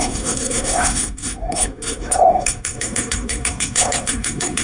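A wooden spoon working cocoa powder through a metal mesh sieve: scraping at first, then from about halfway a quick, even run of scratchy clicks, about seven a second, as the spoon strokes the mesh.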